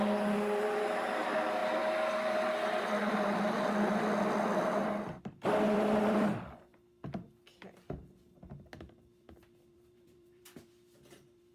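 Stainless stick (immersion) blender running in a tub of cold process soap batter, blending the oils and buttermilk lye solution together: a short blip, then a steady buzz for about five seconds, a brief stop, and one more burst of about a second. A few light taps and clicks follow once it stops.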